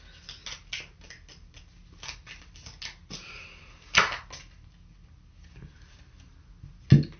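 Tarot cards shuffled by hand: a quick, irregular run of card clicks and slides for about five seconds, then a pause and a single loud thump near the end.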